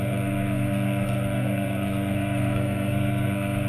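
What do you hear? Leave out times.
Underwater diver propulsion scooter's motor and propeller running steadily, heard underwater, a constant drone that holds one pitch.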